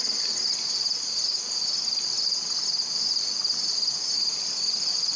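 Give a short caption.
Insect chorus: a steady, high-pitched trill pulsing rapidly and evenly.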